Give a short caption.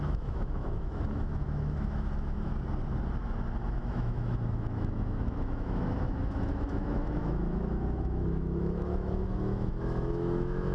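Car engine on a newly installed camshaft, heard from inside the cabin, worked hard around a race track: it climbs through the revs in repeated pulls.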